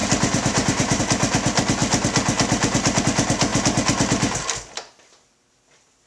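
Kawasaki KLR 650's single-cylinder four-stroke engine idling with a steady, rapid thumping, freshly filled with oil and run to circulate it before the level is checked. It is switched off about four and a half seconds in and falls away.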